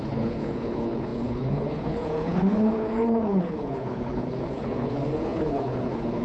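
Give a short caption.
Segway x2 off-road self-balancing scooter's electric drive whining as it rides.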